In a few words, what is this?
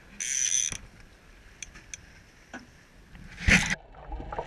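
fishing reel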